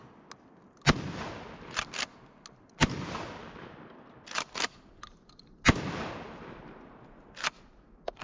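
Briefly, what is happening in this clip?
Benelli SuperNova Tactical 12-gauge pump-action shotgun firing five shots, each with a long echoing tail.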